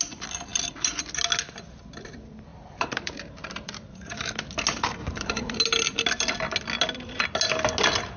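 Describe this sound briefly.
Irregular metallic clinks and clatter from a spanner and the metal parts of a three-trumpet pressure horn as its nuts are undone and the pieces taken off.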